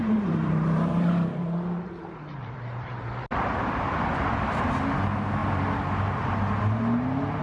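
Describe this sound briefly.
Car engines under hard acceleration.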